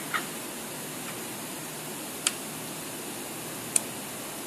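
A few sharp computer-mouse clicks over a steady room hiss: one about two seconds in, another about three and a half seconds in, and a quick double click near the end, with faint short squeaks at the very start.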